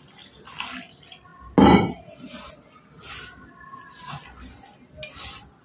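Hands kneading wheat-flour dough with water in a metal pot: short wet squishing strokes about once a second, with one loud sudden knock about one and a half seconds in.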